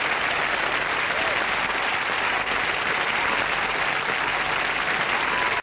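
Studio audience applauding steadily, then cutting off suddenly near the end.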